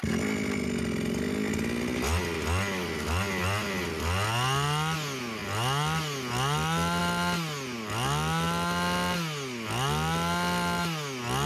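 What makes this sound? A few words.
brush cutter engine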